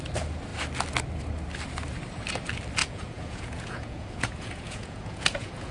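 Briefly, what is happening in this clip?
Pruning shears snipping through woody roots: a string of sharp, irregularly spaced snips and crackles.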